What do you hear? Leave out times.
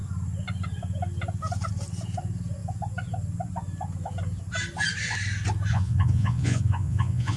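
Serama bantam chickens clucking in a series of short calls.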